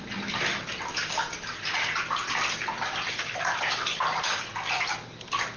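Soapy water splashing and sloshing in a plastic basin as a kitten is scrubbed by hand, in irregular bursts that start about half a second in.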